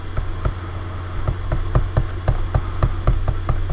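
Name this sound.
clicking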